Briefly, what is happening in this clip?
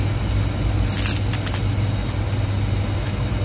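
Scissors cutting open a microSD card's blister pack, with the card and plastic packaging handled.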